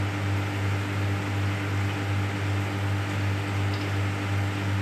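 Aquarium filter pump running: a steady low hum with an even hiss of water pouring into the tank.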